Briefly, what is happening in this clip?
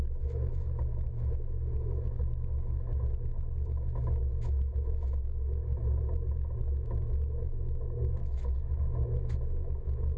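A vehicle driving through deep snow, heard through a camera mounted on its side: a steady low rumble of engine and tyres, with scattered ticks and scrapes from snow spray striking the camera.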